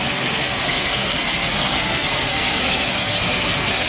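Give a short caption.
Band sawmill running steadily while a large trembesi (rain tree) log on the carriage is sawn, giving a continuous loud hiss of blade and machinery.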